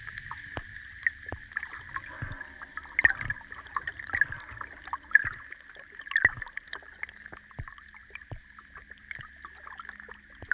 lake Kertuoja, Lithuania, underwater
hydrophone...the las recording of one of JrF hydrophones - it broke during the session